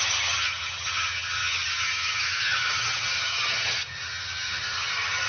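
Angle grinder with a 1 mm thin cutting disc cutting through the lip of metal electrical trunking, a steady high-pitched grinding hiss. About three and a half seconds in it gets quieter and carries on at the lower level.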